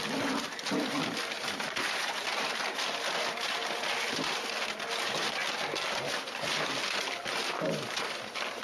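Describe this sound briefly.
A litter of young German shepherd puppies whimpering and squeaking, short high calls coming again and again over a constant busy clatter of small clicks and scrabbling.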